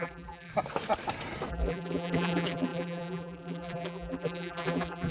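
Polaris Ranger EV electric utility vehicle crawling over creek-bed rock: tyres rolling over rock and gravel, with repeated knocks and rattles from the body and suspension throughout.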